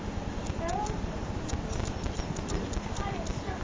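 Quick irregular clicks and taps of a kitten and a hand handling the camera close to its microphone, with a couple of short, faint, falling calls from the kitten.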